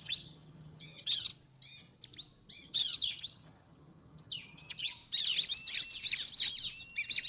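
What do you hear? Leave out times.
Bar-winged prinia (ciblek) singing vigorously.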